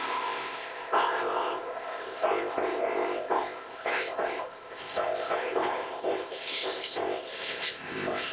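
Multi-chime locomotive air horn sounding a series of blasts, each a chord of several notes held together, over the running noise of a moving train.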